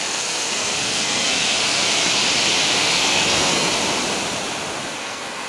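Ocean surf breaking and washing up a pebbly beach: a steady rush that swells to a peak about three and a half seconds in, then eases.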